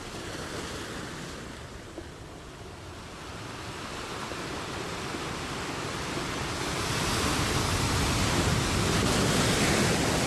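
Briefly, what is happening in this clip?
Ocean surf.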